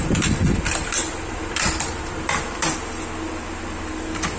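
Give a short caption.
Clear plastic cassette case being handled and its paper J-card insert pulled out and unfolded.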